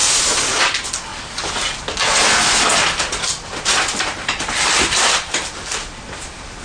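Large styrofoam packing box being worked apart by hand, foam scraping and rubbing against foam and tape in several scratchy bursts.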